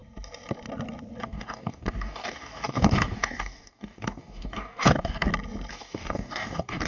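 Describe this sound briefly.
Underwater recording of water noise and jostling around a submerged camera rig, with scattered clicks and knocks.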